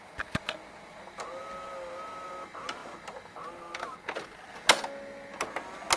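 White Westinghouse WVCP-8000 VHS player's tape mechanism clicking and whirring as the rewind ends and the transport changes mode: three quick clicks about half a second in, then a short steady motor whine, more clicks and brief whines, and two sharp, louder clicks near the end.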